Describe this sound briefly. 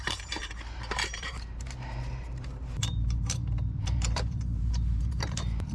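Hand tools and steel exhaust parts clinking and clicking as a wrench tightens the mounting bolts of a pit bike's aftermarket exhaust and the header pipe is fitted to the engine.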